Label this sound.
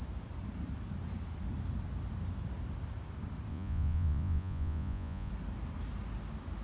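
cricket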